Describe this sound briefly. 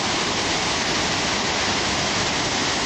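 The Spokane River, near flood stage, pouring over a dam spillway into churning white water: a loud, steady rush of falling water.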